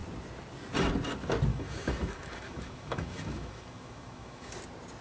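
A truck dashboard panel being wiggled loose by hand: a sharp knock about a second in, then several lighter clicks and knocks.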